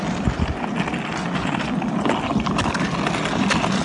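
Skateboard wheels rolling on a concrete sidewalk: a steady rolling rumble with scattered sharp clacks.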